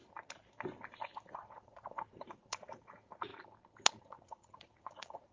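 Wood fire in an open fire pit crackling, with irregular sharp snaps and one louder pop about three and a half seconds in.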